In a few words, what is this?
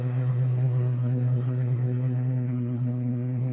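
jet ski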